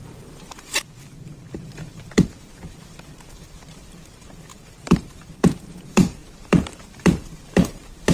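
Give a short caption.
A knife chopping at a green wooden stick: sharp knocks.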